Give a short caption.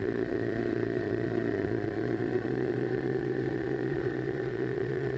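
Sport motorcycle's engine heard from on board while riding a track in third gear.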